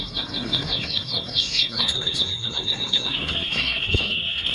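Domestic canary singing: a run of quick down-slurred notes, then long, fast, even trills that drop in pitch about three and a half seconds in and rise again near the end.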